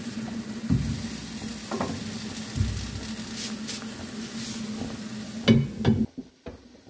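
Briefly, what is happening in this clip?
Pancit canton noodles and vegetables simmering in a nonstick pan: a steady hiss over a steady low hum, with several knocks as the pan's lid is set on and lifted off.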